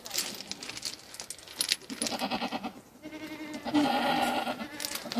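Livestock bleating in wavering calls, the longest and loudest about four seconds in, with a few light metallic clinks like a chain moving.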